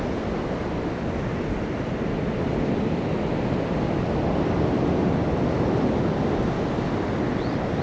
Chaikou Diving Area, Lüdao Township - Diving Area
Diving Area, sound of the waves
Zoom H2n MS +XY